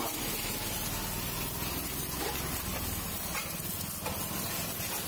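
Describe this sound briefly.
High-pressure water jet spraying onto a motorcycle's wheels, engine and swingarm: a steady hissing spray with water splattering off the metal and tyres, over a steady low rumble.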